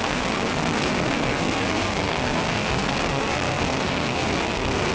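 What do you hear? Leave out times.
Cessna 185's engine and propeller running steadily in flight, mixed with wind rush, picked up by an onboard camera's microphone. It sounds loud and overdriven, with a constant high tone over the noise.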